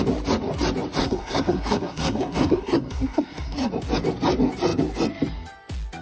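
Metal hand file rasping across a wooden slingshot frame in quick, even back-and-forth strokes, about three to four a second, filing the surface flat, with a brief pause near the end.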